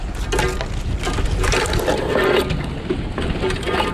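A Jeep Gladiator driving off road, with rapid clicking and rattling over the low rumble of the drive, busiest in the middle.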